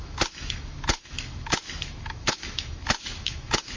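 KWA MP7 gas-blowback airsoft submachine gun, running on propane, firing six single shots on semi-automatic, about two-thirds of a second apart. Each shot is a sharp crack.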